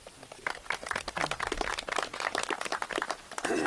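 Light, scattered applause from a small group of listeners: separate claps rather than a dense roar, dying away near the end.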